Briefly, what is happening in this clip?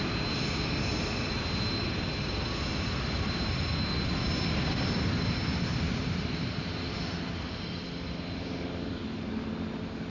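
Boeing 737 jet airliner's engines running.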